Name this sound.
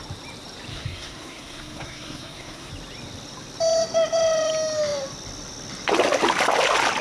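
water splashing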